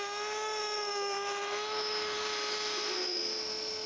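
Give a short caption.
Small quadcopter's four brushless motors (Sunnysky 2212 1400kv) spinning cut-down 5x4.5 propellers in flight: a buzzing whine whose pitch rises and falls again and again with the throttle.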